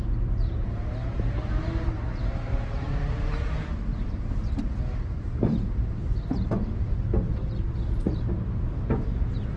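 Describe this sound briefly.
Outdoor ambience: a steady low rumble.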